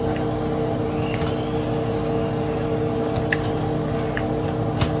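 Steady machine hum with several fixed tones, and a few light clicks and taps as food is picked from a plastic container.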